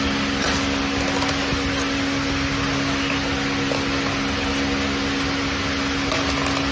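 Steady indoor hum and hiss, like a fan or appliance running, with a few light clicks: one just under a second in and a sharper one near the end.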